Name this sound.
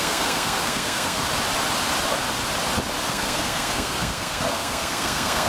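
rapids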